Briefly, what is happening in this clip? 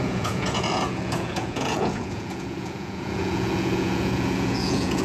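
Kobelco SK220XD LC crawler excavator's diesel engine running steadily.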